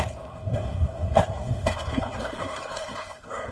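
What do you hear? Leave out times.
River water sloshing and splashing.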